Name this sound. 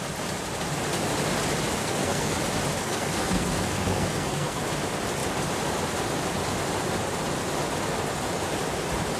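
rain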